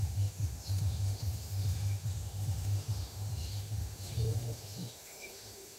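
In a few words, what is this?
wind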